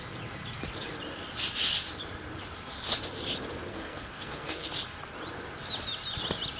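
Fingers rubbing damp soil off a silver pocket-watch case lid: a few short, scratchy rubs. Small birds chirp faintly in the background.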